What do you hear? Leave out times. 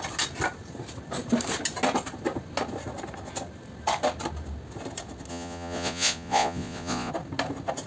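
Screwdriver and hands working on a metal light fitting housing as it is taken apart: irregular clicks, scrapes and light knocks of metal on metal.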